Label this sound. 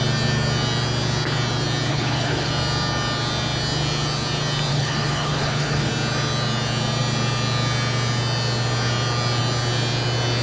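hum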